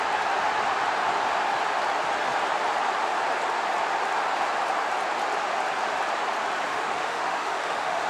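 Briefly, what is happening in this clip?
Football stadium crowd cheering a home goal: a loud, steady wall of cheering that slowly eases off.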